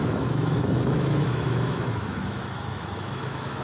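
Steady engine hum and road and wind noise of a motorised two-wheeler in motion, heard from the pillion seat, getting a little quieter about halfway through.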